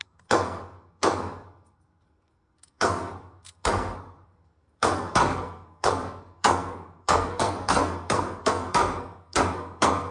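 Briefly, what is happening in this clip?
Handgun shots fired one after another: about thirty sharp reports, each with a short echoing tail.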